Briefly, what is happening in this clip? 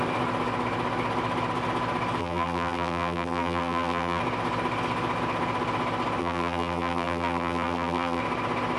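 Class 14 diesel-hydraulic locomotive's engine running loud and steady, heard from the cab.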